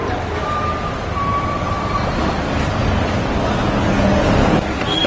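Steady city street traffic rumble, with a few short high tones, beeps or horns, heard briefly through it.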